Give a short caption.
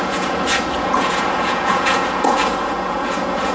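Tennis rally.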